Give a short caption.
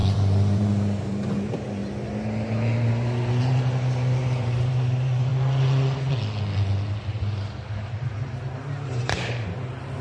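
Racing car engine on a dirt circuit, revving up and dropping back again and again as the car accelerates out of and slows into the corners, with its pitch rising and falling.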